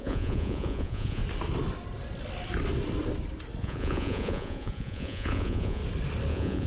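Mountain bike ridden fast over dirt and wooden track: a steady rumble and rattle of tyres and frame, broken by sharp knocks from landings, the strongest about three seconds and about five and a half seconds in.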